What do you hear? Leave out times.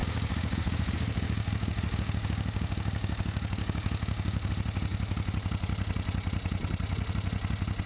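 1971 Moto Guzzi V7 Special's air-cooled transverse V-twin idling steadily.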